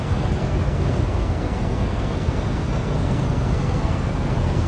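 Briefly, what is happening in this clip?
City street traffic: vehicles running past in a steady roar of engines and tyres.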